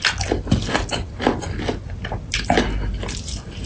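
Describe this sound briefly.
Close-miked chewing and wet mouth sounds of a man eating rice and beef rendang with stir-fried string beans by hand, with many irregular clicks and smacks.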